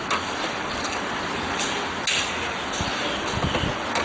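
Several sharp clicks and clunks from a car being opened up by hand, over a steady background hiss; the loudest comes about two seconds in and another near the end.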